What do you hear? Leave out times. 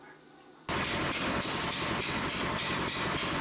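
Homemade rice threshing machine running, its wire-mesh drum spinning with a loud, dense, steady rattling whir.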